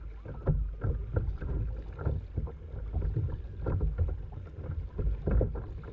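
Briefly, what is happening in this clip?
Double-bladed kayak paddle dipping and splashing stroke after stroke, with water rushing along a sit-on-top kayak's hull. Wind buffets the microphone throughout, adding a low rumble under the splashes.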